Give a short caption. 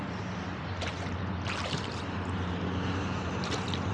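Oars of a rowboat dipping and pulling through the water.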